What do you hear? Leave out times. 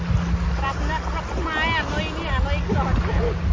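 Wind buffeting the microphone and small waves lapping against shoreline rocks.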